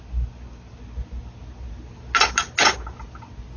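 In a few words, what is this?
kitchen utensils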